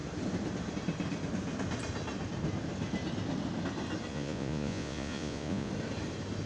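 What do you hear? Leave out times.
Union Pacific freight train's double-stack container cars rolling past.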